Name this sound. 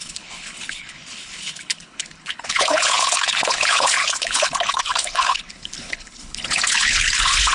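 water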